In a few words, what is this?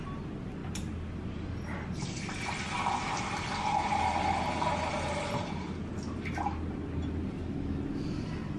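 tap water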